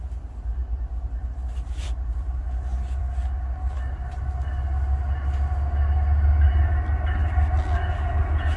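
Diesel freight train approaching: a low engine rumble that grows steadily louder, with steady higher tones coming in over the second half.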